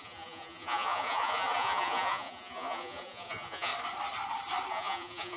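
Steel spoon stirring and scraping sliced shallots frying in coconut oil in a small steel pan, with the oil sizzling and the spoon clinking against the pan. Loudest between about a half and two seconds in.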